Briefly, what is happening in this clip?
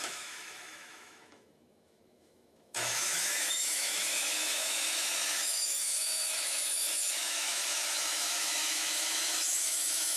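Electric miter saw cutting slots into a PVC pipe.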